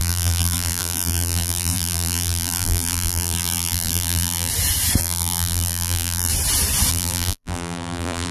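A spray nozzle hissing steadily as it mists a black-painted steel car wheel and tyre. The hiss cuts off abruptly near the end, and a fainter hiss follows.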